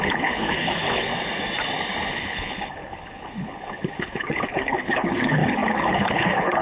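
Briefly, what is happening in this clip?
Scuba regulator breathing underwater.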